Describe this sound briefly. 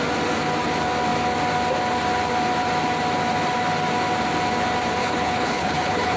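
Steady hum of running air-conditioning plant machinery, with several steady tones held over a noise bed.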